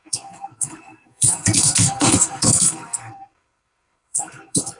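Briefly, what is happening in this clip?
Typing on a computer keyboard, in two quick runs of key clicks.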